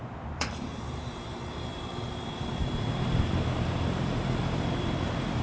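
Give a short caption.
2020 Goodman GSX14 2-ton air-conditioner condensing unit starting up.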